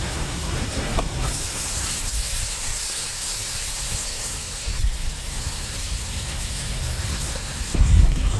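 Water poured into a pan of hot oil and fish roe over a wood fire, hissing and sizzling strongly from about a second in. Wind rumbles on the microphone at the start and again near the end.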